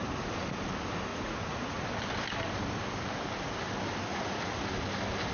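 Riding a chairlift: a steady rush of wind-like noise with a faint low hum under it, and a short rattle about two and a half seconds in.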